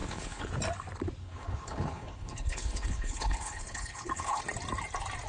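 Water poured from a bottle into a Trangia kettle, splashing and trickling as the kettle fills. It gets busier a couple of seconds in.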